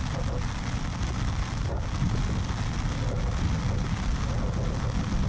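Steady rain drumming on an umbrella held just overhead, a loud, even patter.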